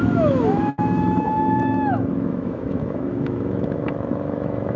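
Car horns honking from passing traffic in answer to roadside campaign sign-wavers. The longest honk is held for over a second and drops in pitch as the car goes by, then the steady rumble of road traffic runs on, with a sharp click near the end.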